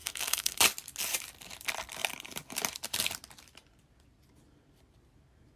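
Foil wrapper of an O-Pee-Chee Platinum hockey card pack being torn open and crinkled in the hands, a dense crackle for about three and a half seconds with one sharp rip about half a second in.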